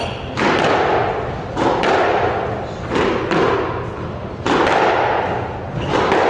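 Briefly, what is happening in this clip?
A squash rally in an enclosed court.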